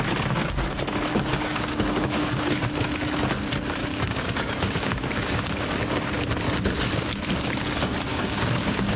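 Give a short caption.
Rear-loader garbage truck's packer blade crushing wooden pallets in the hopper: a dense crackle of snapping and splintering wood over a steady mechanical hum.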